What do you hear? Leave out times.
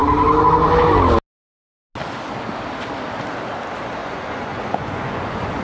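A car engine revving on a track.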